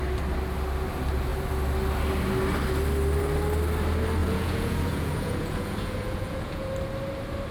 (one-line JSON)
{"title": "Sec., Da’an Rd., Da’an Dist., Taipei City - Sitting next to school", "date": "2015-07-17 09:05:00", "description": "Sitting next to school, Basketball court, Traffic Sound", "latitude": "25.03", "longitude": "121.55", "altitude": "20", "timezone": "Asia/Taipei"}